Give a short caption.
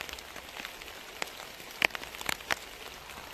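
Steady rain falling in woodland, an even hiss with many sharp single drops striking close by at irregular moments.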